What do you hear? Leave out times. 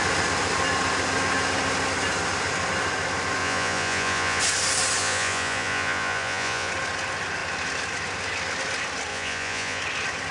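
Amtrak Genesis diesel locomotive and bi-level passenger cars moving past at close range: a steady engine drone with rolling wheel and rail noise.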